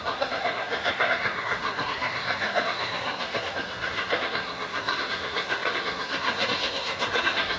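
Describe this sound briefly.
LNER A3 Pacific Flying Scotsman, a three-cylinder steam locomotive, approaching with its train, its exhaust beats and running noise growing louder as it nears.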